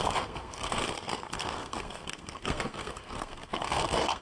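Blue plastic wrapping crinkling and crackling as fingers pull it open, in quick irregular bursts.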